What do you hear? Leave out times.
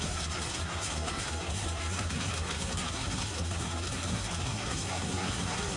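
Nine-cylinder radial aircraft engine running at a steady speed, a low, even exhaust drone with no revving.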